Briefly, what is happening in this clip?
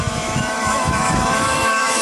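Two radio-controlled model speedboats running at speed, their high engine whines overlapping and wavering in pitch, dipping and rising as the boats turn and pass.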